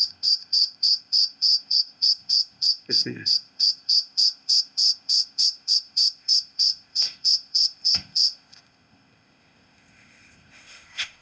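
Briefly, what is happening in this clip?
Male field cricket chirping by rubbing its raised wings together.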